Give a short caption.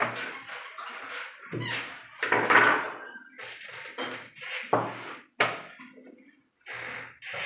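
Plastic chess pieces set down on a roll-up board and chess clock buttons pressed.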